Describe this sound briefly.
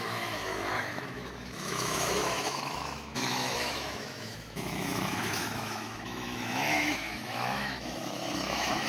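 Small go-kart engine of a 1990s Murray Kilowatt running under throttle as the kart drives over dirt.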